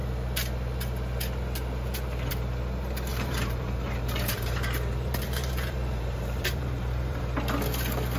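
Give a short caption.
Steel shovels scraping and scooping gravel and soil in quick, irregular strokes, over the steady low running of a Komatsu PC38UU mini excavator's diesel engine.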